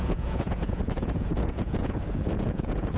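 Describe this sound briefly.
Hino semi-truck tractor on the move, its diesel engine running steadily with tyre and road noise, and wind buffeting the microphone mounted above the cab.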